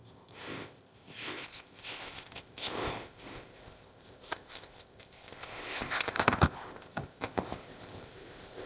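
Paper rustling and crackling as the pages of a printed book are handled and turned, with a quick run of sharp crackles about two-thirds of the way in.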